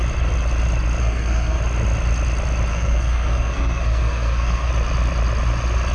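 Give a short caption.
John Deere 4455's 7.6-litre six-cylinder diesel engine running steadily as the tractor pulls a five-furrow reversible plough, growing slightly louder as it comes closer.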